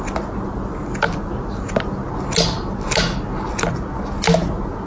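Scissors snipping a dog treat into small pieces: a handful of sharp, irregularly spaced snips.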